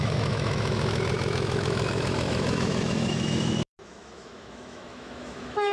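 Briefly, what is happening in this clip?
Train horns in several separate clips cut together abruptly, each a two-tone sequence of alternating high and low notes.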